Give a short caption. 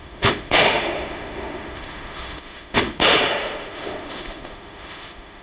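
Four quick shots from a primitive bow.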